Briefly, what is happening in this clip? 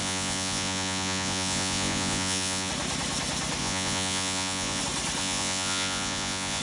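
Homemade engine-driven bandsaw mill running steadily with an even low throb, its band blade sawing through a mahogany log.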